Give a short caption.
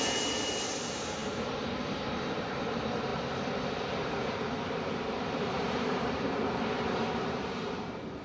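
Jet airliner engines running as the aircraft taxi on the ground.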